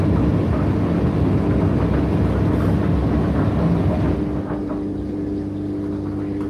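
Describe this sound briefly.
Indesit IDC8T3 condenser tumble dryer running mid-cycle: a steady motor hum with a constant tone, the drum turning with light scattered clicks.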